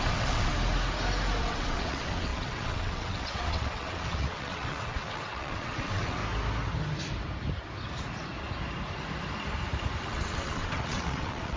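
Light truck engine running as it drives past close by, its low rumble dying away about four and a half seconds in, leaving steady street traffic noise.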